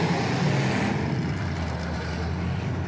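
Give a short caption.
Engines of several demolition-derby pickup trucks running hard and revving as the trucks push against each other. The noise is loud and steady.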